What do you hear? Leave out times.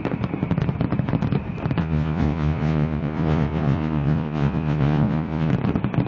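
Fireworks display: a dense, continuous barrage of bangs and crackling over a steady rumble.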